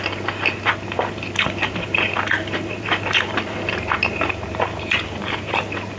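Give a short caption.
Close mouth sounds of a person eating grilled fish and rice by hand: quiet chewing with many small, irregular clicks and smacks.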